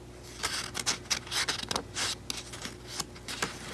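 Soft paper rustling and scraping as a hand grips and turns a book page, a string of short scrapes and ticks over about three seconds.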